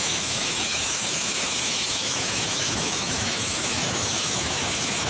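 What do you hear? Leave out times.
Aluminium wire metallizing spray gun hissing steadily as it sprays an aluminium coating onto steel. The hiss is loud and unbroken.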